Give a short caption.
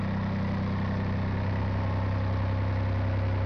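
Leyland 245 tractor's diesel engine idling steadily on its first run after an engine repair.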